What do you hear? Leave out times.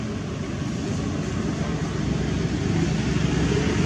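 A motor vehicle's engine passing nearby.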